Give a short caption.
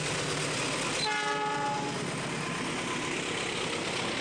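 A diesel-hauled passenger train passes close by.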